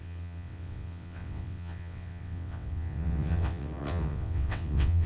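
A motor vehicle's engine running close by, its rumble swelling over the last two seconds and then fading. Several sharp clicks near the end come from a plastic food container being handled.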